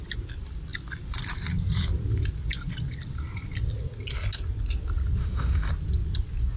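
Cooked snails being eaten by hand: scattered sharp clicks of the shells being handled and picked at, with chewing, the sharpest click about four and a half seconds in. A steady low rumble runs underneath.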